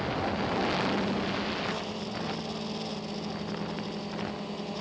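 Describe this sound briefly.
Multirotor drone's electric motors and propellers buzzing steadily, heard from the onboard camera, the pitch drifting slightly as the motors change speed.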